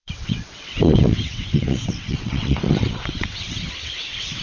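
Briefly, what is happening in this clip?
Outdoor farm ambience: birds calling in a steady high chatter, with loud low rumbling that comes and goes in three bursts.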